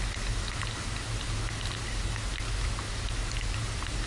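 Sparse, irregular raindrops ticking on the camera, over a faint, steady low rumble.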